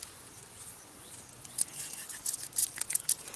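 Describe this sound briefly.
Granular fertilizer sprinkled by hand onto potting soil.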